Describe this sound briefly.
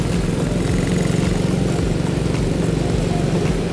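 Small motorcycle engine running steadily on the move, with wind and road noise.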